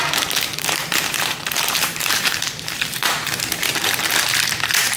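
A small clear LDPE plastic bag crinkling and crackling in the hands as it is worked open, with a few sharper crackles along the way.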